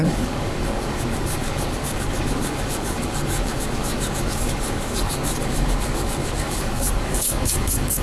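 Wooden pencil scratching on graph paper in quick, even strokes as lines are drawn along a wooden ruler, with a few louder scrapes near the end.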